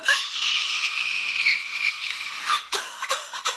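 A man crying and wailing loudly: a short voiced cry, then a long strained, high wail that breaks up a few times near the end.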